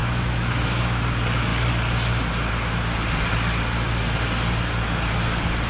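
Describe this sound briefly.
Tractor engine running steadily while pulling a hay baler through the field, a constant low hum with an even hiss over it.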